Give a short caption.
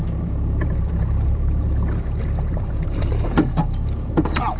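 Small fishing boat's engine running at trolling speed, a steady low drone under wind and water noise.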